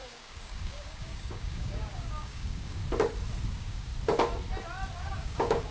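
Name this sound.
hammer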